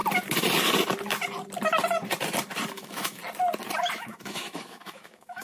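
Plastic mailer wrapping and packing tape crinkling and tearing as fingers pick a parcel open, in a run of small rustles and clicks with short whining squeaks now and then; it dies down near the end.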